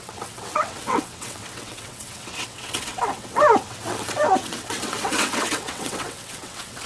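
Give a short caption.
Twelve-day-old Samoyed puppy giving a handful of short squeaks and whimpers whose pitch bends and falls.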